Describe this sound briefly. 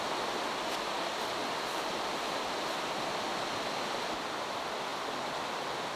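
Mountain stream running over rocks and riffles, a steady rush of water.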